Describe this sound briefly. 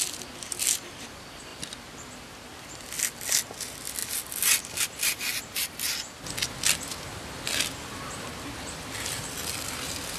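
A knife scraping and peeling the skin off a fibrous green plant stalk: a quick, irregular run of crisp scrapes and snapping clicks, with strips of fibre torn off.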